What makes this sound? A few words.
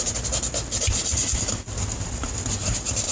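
stick scraping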